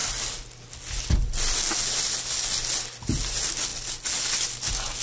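Plastic bubble wrap crinkling and rustling as a wireless keyboard and mouse are unwrapped from it, with three soft knocks as they are handled and set down.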